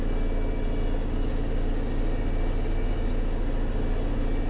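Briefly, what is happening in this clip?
Belarus MTZ-2022.3 tractor's diesel engine running steadily under load while cultivating a field, heard from inside the cab.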